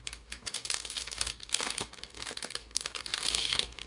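Foil Pokémon booster pack wrappers crinkling and crackling irregularly as hands handle and shuffle the sealed packs.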